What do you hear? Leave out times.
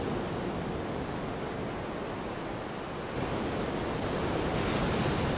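Ocean surf: waves breaking and washing in.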